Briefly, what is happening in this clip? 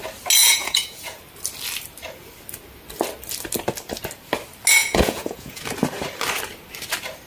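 A steel spoon clinking and scraping while soft tapioca batter is spread on a banana leaf.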